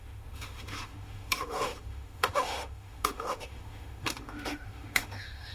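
Metal ladle stirring curry gravy in a metal pan, scraping along the pan and knocking against its side about once a second.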